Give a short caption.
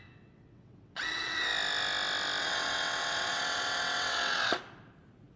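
Battery-powered press tool with a ring and actuator crimping a MegaPress fitting onto steel pipe: a short burst of motor whine.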